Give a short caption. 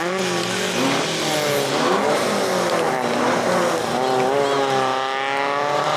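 Peugeot hatchback slalom race car's engine revving hard, its pitch climbing steeply and dropping again several times through gear changes and lifts between the cone chicanes.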